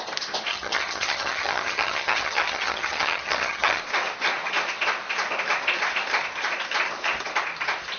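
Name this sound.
applause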